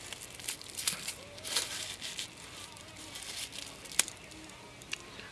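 Plastic packaging bags crinkling and rustling as small packaged items are handled. There is a sharp click about three and a half seconds in and a fainter one a second later, and the rustling dies down toward the end.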